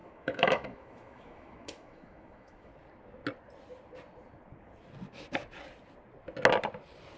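Kitchen knife slicing feijoas on a wooden cutting board: irregular sharp taps of the blade striking the board, loudest in two short clusters about half a second in and near the end.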